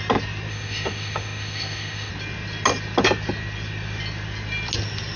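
A handful of short metallic clinks and knocks as a gas canister and a remote-canister camping stove are set down and hooked up on a wooden fold-down board, the sharpest about four and a half seconds in, over a steady low hum.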